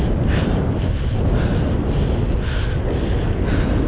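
Wind buffeting the microphone, a steady heavy rumble, with a soft hiss that comes back about once a second.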